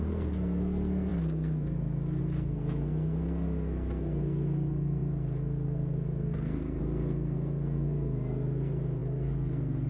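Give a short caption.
Side-by-side UTV engine running at low revs that rise and fall gently as it crawls a rough dirt trail, heard from inside the cab.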